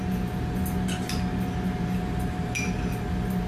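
A spoon clinking and scraping against a small bowl as thick kidney-bean paste is scraped out of it, a few sharp clinks spaced about a second apart, over a steady low hum.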